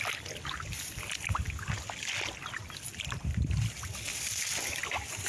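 Footsteps wading through a flooded rice paddy: irregular sloshes and squelches in shallow water and mud, with rice plants rustling as they are pushed aside.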